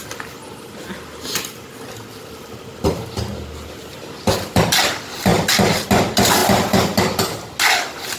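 Steel shovel scraping and scooping a cement and gravel mix in a steel wheelbarrow pan while mixing concrete by hand. Fairly quiet at first, then a quick run of scraping strokes, about three a second, in the second half.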